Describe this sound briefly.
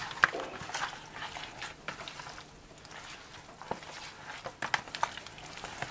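A hand squelching and turning raw chicken pieces in an oily spice marinade in a plastic bowl, with irregular wet smacks and clicks.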